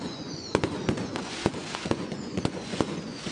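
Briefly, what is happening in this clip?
Fireworks display going off overhead: a dense, rapid run of bangs and crackling pops.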